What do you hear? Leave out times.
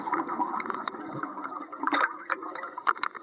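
Scuba exhalation bubbles from a regulator, heard underwater.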